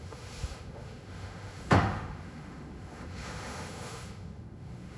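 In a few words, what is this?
door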